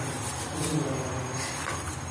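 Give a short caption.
Wooden rolling pin rolling out a ball of chapati dough on a board: soft rubbing and scraping, with a couple of sharp light clicks.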